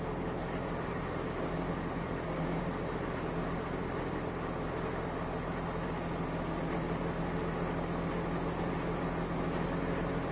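Truck engine and hydraulic system running steadily as a truck-mounted HDS loader crane lowers a clamped pallet of blocks, a constant low drone.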